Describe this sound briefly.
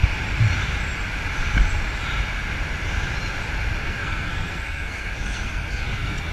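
Wind rumbling on a bicycle-mounted camera's microphone while riding, over the steady noise of road traffic.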